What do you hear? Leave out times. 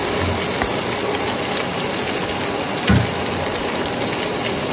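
Washed rice and lentils sizzling steadily as they fry in hot ghee in a non-stick kadai, with a few light scrapes and knocks of a wooden spatula.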